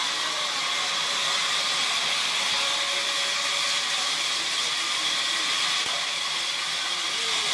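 Sawmill machinery running steadily: a loud even hiss with a high steady whine in it.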